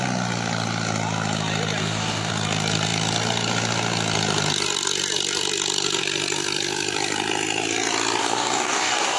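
Mahindra Arjun tractor's diesel engine held at high revs under heavy load as it pulls a loaded trolley up out of a sand pit. The revs rise at the start and hold steady, then fall to a lower running note about four seconds in.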